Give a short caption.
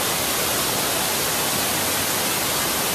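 Steady rush of falling water, even and unbroken throughout.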